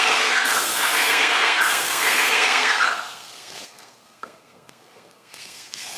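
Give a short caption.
Airless paint sprayer spraying: a loud steady hiss from the spray gun in a short pass, a brief break.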